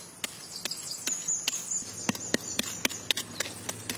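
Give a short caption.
Insects chirring steadily in a high band.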